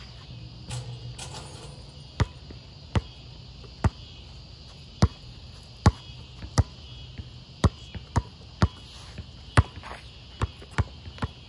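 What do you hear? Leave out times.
Basketball dribbled on an outdoor asphalt court: sharp single bounces at an uneven pace, now and then two or three in quick succession.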